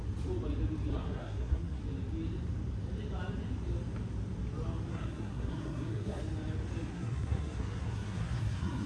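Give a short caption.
Voices talking in the background over a steady low rumble.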